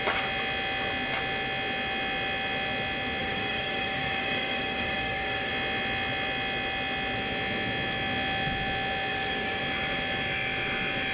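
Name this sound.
valve refacer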